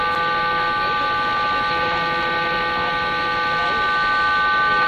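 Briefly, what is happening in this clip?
Cuban numbers station on 11530 kHz shortwave sending a data burst: several steady tones held together over static hiss.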